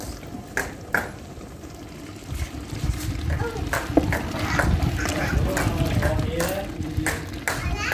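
A ladle stirring and scraping through goat tripe frying in ghee in a large aluminium pot, with scattered clicks of the ladle against the pot. The tripe is being fried down until the ghee separates. Faint voices can be heard in the background.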